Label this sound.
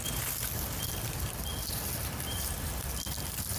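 snake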